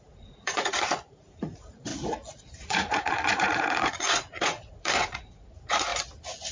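Clear plastic tub being handled: a run of plastic scrapes and clacks, with a longer scraping, faintly ringing stretch about halfway through and a few sharp knocks near the end.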